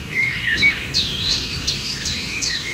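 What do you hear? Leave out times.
Several songbirds singing and chirping at once in a dense, continuous chorus of short, quick notes, over a faint low background rumble.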